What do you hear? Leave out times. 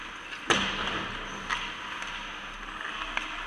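Ice hockey play heard from beside the net: skate blades scraping the ice, with sharp cracks of sticks on the puck.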